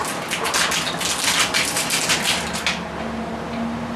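A small cardboard eyeshadow sampler package being opened by hand: a quick, irregular run of light crinkles and clicks that stops about three seconds in.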